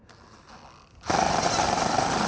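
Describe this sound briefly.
Cordless DeWalt 20V impact driver driving a screw through the sheet-metal spring cleat.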